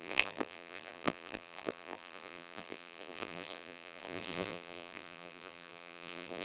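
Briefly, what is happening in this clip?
Light rain: scattered drops ticking irregularly on hard surfaces close by, over a faint steady patter.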